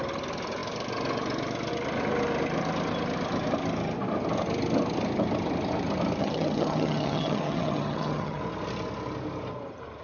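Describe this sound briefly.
Sonalika DI 745 tractor's three-cylinder diesel engine running steadily under load as it pulls a cultivator through soil.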